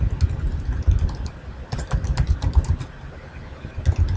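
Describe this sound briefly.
Typing on a computer keyboard: quick runs of keystrokes in about four bursts, with short pauses between them.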